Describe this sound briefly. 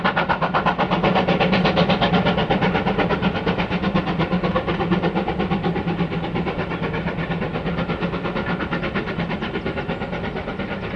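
Steam locomotive hauling a passenger train, its exhaust beating in a rapid, even rhythm.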